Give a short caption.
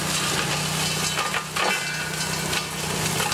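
Tow-behind ATV flail mower's engine running at a steady drone while its flails shred brambles and woodland undergrowth, with continual crackling and snapping of stems and twigs.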